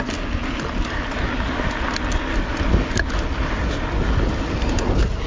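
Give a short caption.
Wind rushing over the camera microphone and knobby mountain-bike tyres rolling on a dusty dirt trail, with frequent knocks and rattles of the Polygon Siskiu T7 over the bumps.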